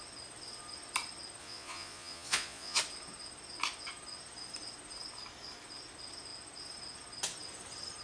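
A few faint sharp clicks and taps as a screwdriver and needle-nose pliers pick the old ring gaskets off a plastic oil filter housing. A steady high-pitched pulsing tone runs beneath them.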